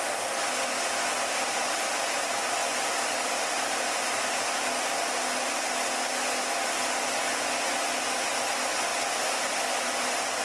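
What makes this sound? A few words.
fan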